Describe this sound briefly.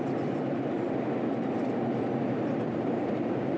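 Steady airliner cabin roar from inside an Airbus A330-300: engine and airflow noise.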